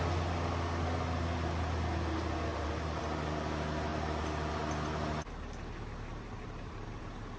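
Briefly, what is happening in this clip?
Stock 2020 Land Rover Defender P400's 3.0-litre turbocharged and supercharged mild-hybrid six-cylinder engine, breathing through its heavily muffled factory exhaust, starting cold and holding a steady fast idle.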